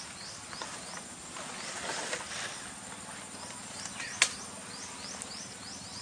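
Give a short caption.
Insects buzzing and chirping.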